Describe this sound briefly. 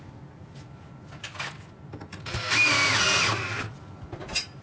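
Power drill running in about eight short bursts, drilling into pine to fix an upright block to a wooden base, with small clicks of handling between the bursts.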